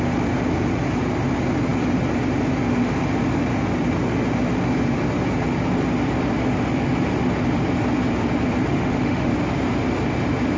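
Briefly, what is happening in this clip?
Steady, loud low drone of a ship's engine running, with an even rushing noise of wind and churning water over it.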